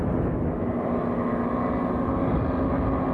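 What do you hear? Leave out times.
Engines of radio-controlled scale model warbirds running in flight overhead: a steady drone made of several engine tones.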